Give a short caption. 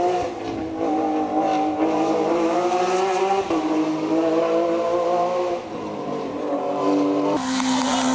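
Rally car engine accelerating hard up a mountain road. It rises in pitch again and again, each climb cut short by a gear change, as the car drives away up the hill.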